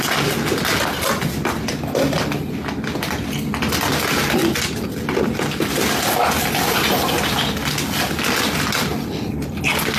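Plastic takeout bag rustling and crinkling in irregular, fairly quiet bursts as it is handled, with scattered small clicks.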